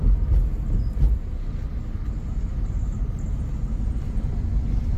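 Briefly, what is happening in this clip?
Maruti Suzuki Swift driving, heard from inside the cabin: a steady low rumble of engine and tyres on the road.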